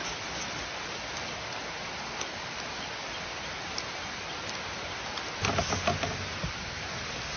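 Light rain falling steadily as a faint, even hiss, with a few single drops ticking. About five and a half seconds in, a brief cluster of soft knocks and rustling.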